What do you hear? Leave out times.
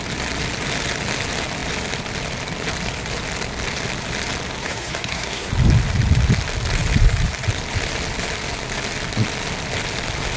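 Steady rain falling, an even hiss throughout.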